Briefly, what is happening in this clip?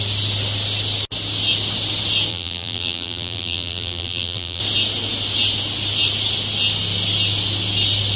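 Steady, dense high-pitched chirring of insects, cricket-like, with a fast even pulse, over a low steady hum.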